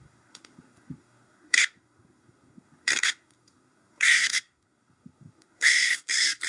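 A cicada giving harsh buzzing distress calls in six short bursts, the longest about half a second, the last three close together near the end.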